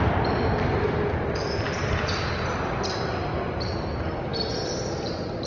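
Basketball game play on a hardwood court: sneakers squeak in repeated short, high-pitched chirps, about once or twice a second, and a basketball bounces.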